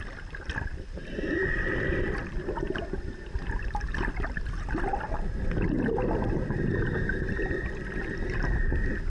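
Underwater water noise: sloshing and gurgling with low rumbles against the camera. A long steady high tone runs through most of it, with lower moaning tones rising and falling about a second in and again around the middle.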